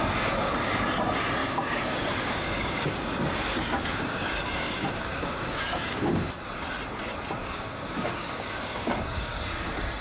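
Southern Railway USA-class 0-6-0 tank engine No. 30072 standing with steam hissing and a few metallic clanks and knocks; the hiss eases a little about six seconds in.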